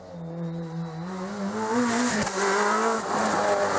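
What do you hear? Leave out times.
Rally car engine at high revs.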